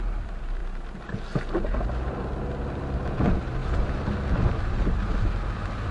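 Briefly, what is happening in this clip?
Car engine and tyre noise heard from inside the cabin while driving in the rain, with a steady low hum and scattered sharp ticks of raindrops hitting the windshield.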